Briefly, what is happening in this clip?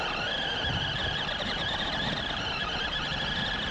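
RC car motor whining steadily at a high pitch while it is driven around in sand.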